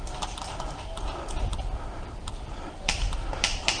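Airsoft fire: a string of sharp, irregular cracks that come louder and faster, several a second, from about three seconds in.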